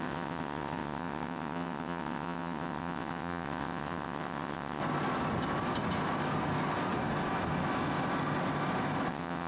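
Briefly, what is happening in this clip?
Diesel engine of a Volvo L150H wheel loader running steadily under work, with a whine that rises and falls now and then as the loader moves.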